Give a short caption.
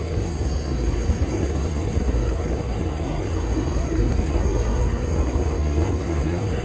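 Elevated subway train running on the steel viaduct overhead: a steady, loud rumble with faint high-pitched wheel squeals.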